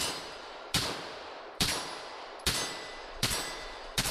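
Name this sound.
pistol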